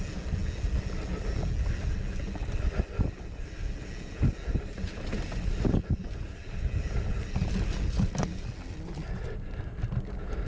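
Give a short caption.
Wind buffeting the microphone of a chest-mounted GoPro while a mountain bike is ridden over a dirt trail, a steady low rumble broken by frequent sharp knocks and rattles from the bike over bumps.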